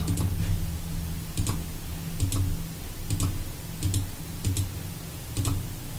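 A series of faint computer mouse clicks, roughly one a second, over a low steady hum.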